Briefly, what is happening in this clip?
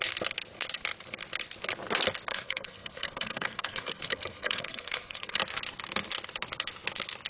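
Wood fire crackling in a fireplace: a dense, continuous run of sharp snaps and pops from the burning split wood.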